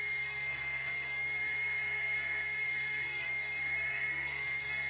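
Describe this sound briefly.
Industrial sewing machine running steadily with a high whine while stitching a turned hem in tulle and satin fabric.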